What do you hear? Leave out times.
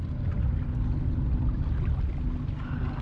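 Wind buffeting the microphone on a small boat at sea, a dense low rumble, with a steady low hum running underneath.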